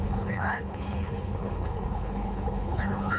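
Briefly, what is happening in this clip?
Palembang LRT electric train heard from inside the car while running: a steady rumble with a steady hum underneath.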